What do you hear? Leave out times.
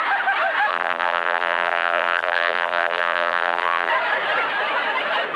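Studio audience laughing at a punchline.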